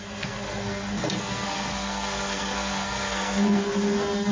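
A steady mechanical hum at one pitch, wavering a little in the second half. About a second in there is a brief metallic clatter as locking pliers are clamped onto the steel keel plate.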